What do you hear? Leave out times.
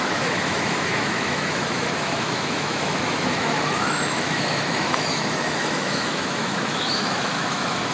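Steady background hum of distant traffic, with a few brief high chirps.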